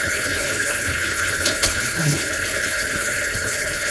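Kohler silent fill valve running, with a steady hiss of water filling the toilet tank. A single sharp click comes about two seconds in.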